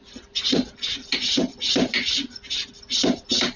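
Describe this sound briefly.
Hand pump of a radiator pressure tester worked in quick strokes, each a short hiss of air, pressurising the cooling system of a small-block Chevy 350 to check it for leaks.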